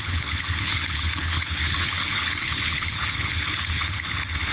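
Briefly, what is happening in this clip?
A vehicle running steadily, with a low engine hum under constant noise.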